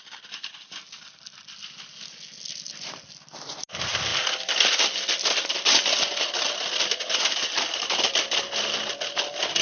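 A toy 4WD RC stunt car's electric drive motors whining as its tyres crackle and rattle over small stones. The sound turns louder from about three and a half seconds in.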